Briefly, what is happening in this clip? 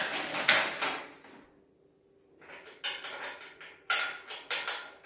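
Clattering and rustling as steel fire pit table frame parts are handled among plastic wrapping, in three bursts.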